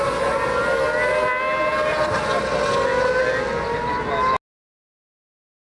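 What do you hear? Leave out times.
Several race motorcycles at high revs, their engine notes overlapping and wavering up and down in pitch as they go through a corner.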